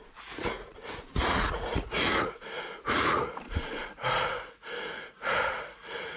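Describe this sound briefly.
Dirt bike engine revved up and down again and again under load, its rear wheel spinning for grip in mud.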